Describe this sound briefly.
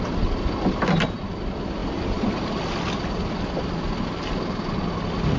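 A small fishing boat's motor running steadily under wind and sea noise.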